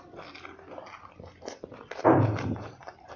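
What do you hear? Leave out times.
Close-up eating sounds: chewing, lip smacks and small wet clicks as chicken drumsticks and other food are bitten and chewed.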